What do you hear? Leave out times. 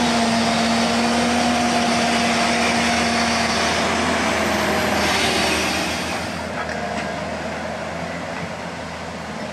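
Forestry forwarder's diesel engine running.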